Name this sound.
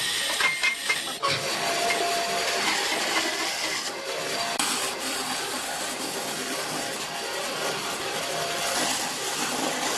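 band saw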